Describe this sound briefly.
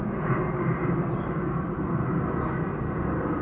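Jet airliner flying overhead: a steady, even rumble.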